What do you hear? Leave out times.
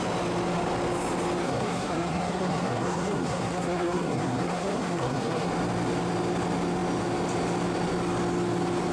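Running noise inside an MTR M-Train carriage moving through a tunnel: a steady rush and rumble of the train on the track, with a steady hum underneath.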